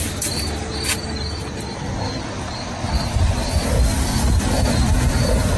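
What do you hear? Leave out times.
Insects chirping in a steady, even pulse.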